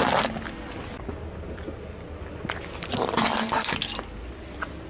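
Objects crunching and cracking under a car tyre as it rolls over them: a short burst of crunching at the start and a longer, crackly one about three seconds in.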